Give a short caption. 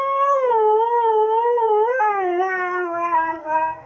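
Siberian husky howling.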